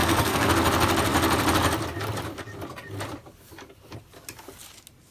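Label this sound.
sewing machine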